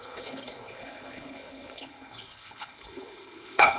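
Bathroom sink tap running steadily into the basin, with one sharp knock near the end.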